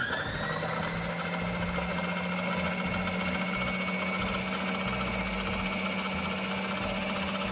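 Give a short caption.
Electric food processor switched on.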